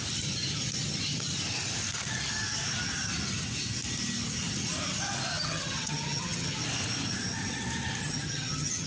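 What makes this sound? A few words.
rooster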